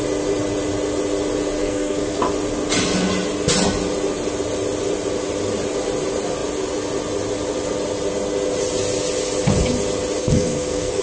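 CNC router's automatic tool change, with the steady hum of the running machine. Compressed air hisses: a short hiss, then a sharp loud blast about three and a half seconds in, and a longer hiss near the end with two dull knocks as the saw-blade aggregate head is set down in the tool rack.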